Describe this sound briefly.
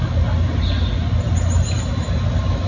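Outdoor ambience: a small songbird chirping in several quick high runs of five or six notes, with a few single chirps, over a steady low rumble.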